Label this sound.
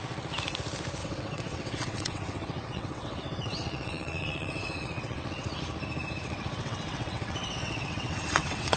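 bird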